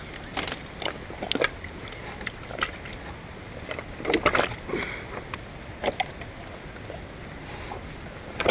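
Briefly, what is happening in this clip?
Footsteps and hand-holds scrambling over a pile of dry driftwood sticks and logs: irregular snaps, cracks and knocks of wood.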